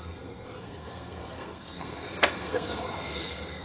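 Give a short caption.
Electric motor of an HPI Sprint 2 Drift radio-controlled car whining up and down in pitch as it accelerates and slides, with its tyres scrubbing on concrete.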